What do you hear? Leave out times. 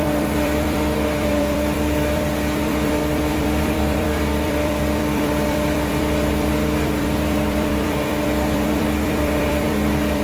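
A steady machine hum holding one constant pitch with its overtones, over a low rumble, with no change in speed or load.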